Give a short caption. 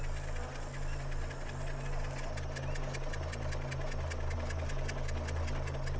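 John Deere farm tractor engine running steadily with a pulsing, knocking beat.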